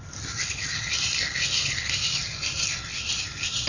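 Fingers rubbing and crumbling chopped parsley over a pot of soup, a dry, steady rustling hiss, with a brief louder rustle near the end.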